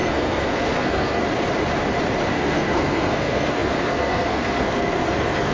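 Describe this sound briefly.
An-12 transport's four turboprop engines and the slipstream rushing past its open cargo ramp in flight: a steady, loud rushing noise with two constant whining tones running through it, unchanging throughout.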